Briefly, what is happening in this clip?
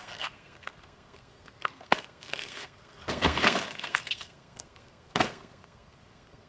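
Irregular crackling, tearing and rustling bursts as the purple bracts of a banana flower are peeled and snapped off by hand, with a few sharper snaps.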